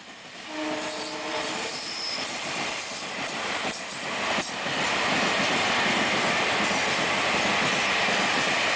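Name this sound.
freight train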